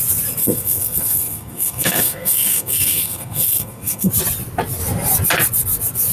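Hands rubbing back and forth over a sheet of scrap paper laid on cardstock, in irregular rustling, scraping strokes. The cardstock is being pressed onto an inked rubber background stamp to transfer the image.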